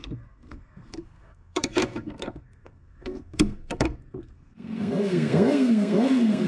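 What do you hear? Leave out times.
Metal clanks and knocks of an enclosed cargo trailer's ramp door and latch bars being shut and locked.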